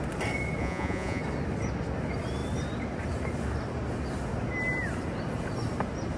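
Steady low outdoor city rumble with a few short bird whistles over it: one held note near the start, a brief rising one in the middle, and a falling note about five seconds in.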